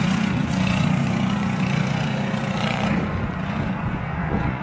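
Racing go-kart engine running hard as the kart passes along the track, with a steady buzzing note that fades somewhat about three seconds in as the kart pulls away.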